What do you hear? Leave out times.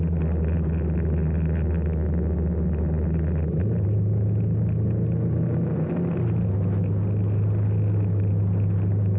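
Honda CBR500R's parallel-twin engine running at steady cruising revs.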